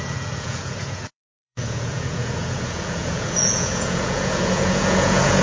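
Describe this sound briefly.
Road traffic.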